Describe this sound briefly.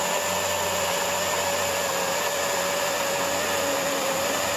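EGO 14-inch 56-volt cordless chainsaw cutting through a thick hardwood beam, its electric motor giving a steady whine under load over the chain's rasp.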